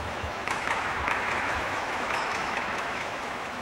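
Spectators clapping and applauding, breaking out about a second in and carrying on.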